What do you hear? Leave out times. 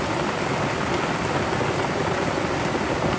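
Heavy rain falling steadily on a sailboat's deck and canvas, an even hiss with a few louder drips scattered through it.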